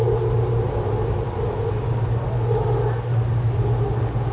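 Sydney Metro Alstom Metropolis train running through a tunnel, heard from inside the leading car: a steady low rumble of wheels on rails, with a fainter mid-pitched tone that swells and fades a few times.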